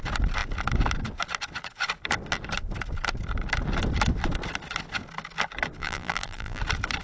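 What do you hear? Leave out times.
Rocket motor burning, heard from a camera riding on the rocket.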